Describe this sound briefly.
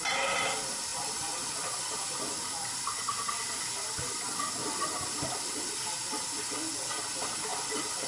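Kitchen tap running steadily into a sink as a plate is hand-washed under the stream.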